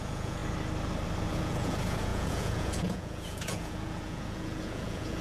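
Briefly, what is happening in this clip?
Hyundai H-1 CRDi's common-rail diesel engine idling in Park, a steady low rumble heard from inside the cabin.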